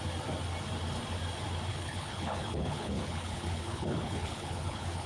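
Small pickup truck's engine running with a low, steady hum as it drives slowly up the road, with a couple of short dull thumps, one about two seconds in and another a second or so later.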